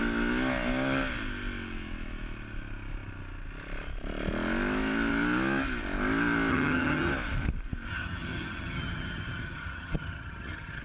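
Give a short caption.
Yamaha dirt bike engine under load, its revs climbing and dropping back in several surges as the rider works the throttle across rough ground, over a steady low rumble.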